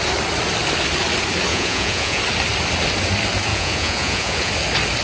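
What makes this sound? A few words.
fountain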